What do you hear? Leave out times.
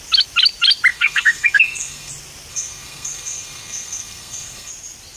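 Stripe-throated bulbul singing.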